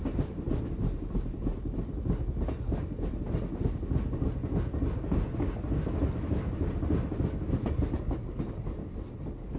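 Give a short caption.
Single-cylinder two-stroke engine of a 1918 Jelbart tractor running, chugging with a steady rapid beat.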